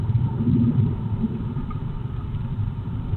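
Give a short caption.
Great tit rummaging in the moss of its half-built nest inside a wooden nest box.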